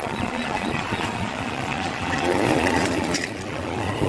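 Steady engine and road noise from a motorbike riding through light city traffic.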